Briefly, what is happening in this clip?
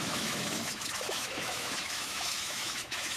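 A black Labrador splashing and pawing at the water in a plastic kiddie pool while a garden hose runs into it: a steady wash of splashing and running water.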